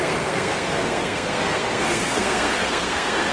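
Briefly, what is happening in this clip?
Victorian Railways R class steam locomotive R761 and its train of carriages passing close by on the rails.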